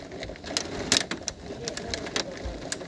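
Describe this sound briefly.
Hailstorm with heavy rain.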